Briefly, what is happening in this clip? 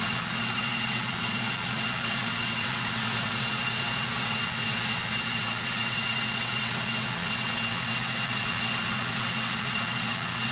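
Rolls-Royce Tyne turboprop engines of a Vickers Vanguard Merchantman airliner running steadily on the ground. The sound is a steady high-pitched turbine whine over a low drone.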